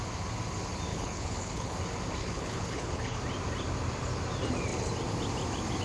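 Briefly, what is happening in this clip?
Outdoor parking-lot ambience.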